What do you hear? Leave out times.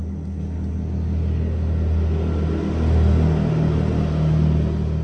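Firestarter slingshot shot with a 1636 rubber-tube bandset.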